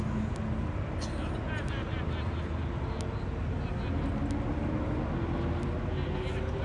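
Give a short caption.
Idling engines of a Nissan GT-R and a Mustang 5.0 at the drag-strip start line, over a steady low rumble, as the cars creep forward to stage.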